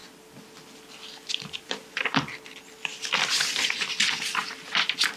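Sheets of paper rustling and crinkling, with small clicks and knocks, as papers are handled and arranged at a lectern microphone. The sound starts about one and a half seconds in and is busiest around the middle. A faint steady hum lies underneath.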